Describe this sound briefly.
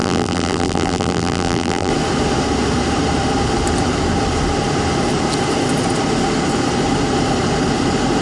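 Car engine running with road noise, heard from inside the cabin as the car drives, at a steady level.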